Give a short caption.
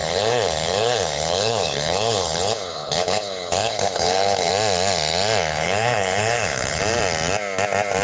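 Two-stroke chainsaw ripping a log lengthwise into planks, running at high revs with its pitch wavering as the chain loads and clears in the cut.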